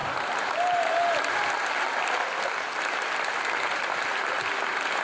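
Large theatre audience applauding and laughing after a punchline, the clapping slowly easing off.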